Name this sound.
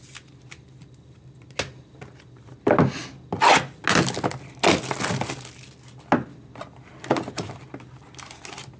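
plastic packaging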